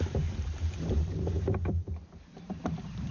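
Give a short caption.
Wind gusting on the microphone in uneven low rumbles, with small water slaps and knocks against a kayak hull.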